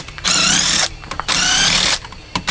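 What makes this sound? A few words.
cordless drill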